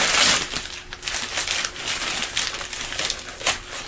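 Gift wrapping paper and tissue paper crinkling and rustling as a present is unwrapped by hand, loudest in a sharp rustle about half a second in, then softer irregular crinkles.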